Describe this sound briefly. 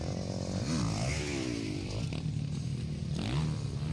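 Motocross dirt bikes racing on a dirt track, their engines revving up and backing off as they work through the turns and jumps.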